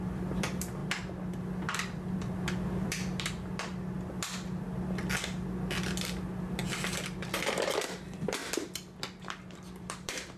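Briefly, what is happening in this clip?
Scattered clicks, taps and rustling of hands handling food and packaging at a table.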